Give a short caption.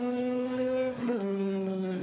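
Historic Lotus Elan race car's engine running hard at high revs, its pitch climbing slowly.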